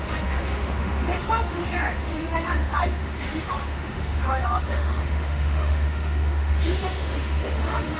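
Steady low rumble of an idling vehicle engine and curbside traffic under indistinct talking, with a brief hiss about six and a half seconds in.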